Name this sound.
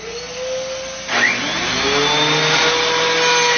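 thickness planer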